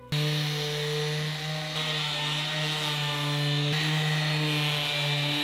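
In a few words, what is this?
power tool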